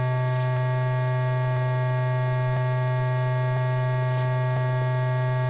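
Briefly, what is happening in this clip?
Low, steady electrical hum with a set of fixed overtones above it, unchanging throughout: the background hum of an old film soundtrack, with no other sound.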